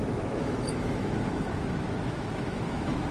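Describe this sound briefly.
Engine and tyre noise heard inside a moving car's cabin, steady.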